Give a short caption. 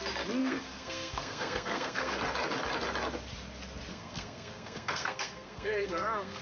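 Linguine in meat sauce sizzling in a frying pan while it is stirred and tossed with wooden chopsticks, with scattered clicks and scrapes of the chopsticks against the pan.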